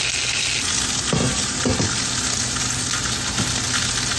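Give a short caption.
Food sizzling in a frying pan, a steady crackling hiss over a low hum.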